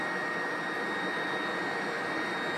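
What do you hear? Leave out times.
Electric motor running steadily at full speed with a constant high-pitched whine over a loud rushing noise, like a vacuum cleaner motor.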